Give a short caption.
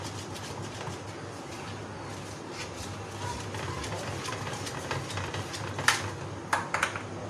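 Wire whisk beating thickening vanaspati ghee in a metal saucepan, its wires ticking and scraping against the pan in quick, irregular strokes.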